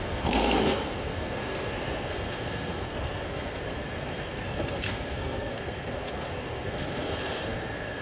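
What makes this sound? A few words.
wind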